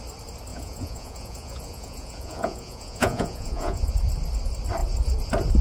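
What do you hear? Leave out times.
A steady, high-pitched chorus of cicadas.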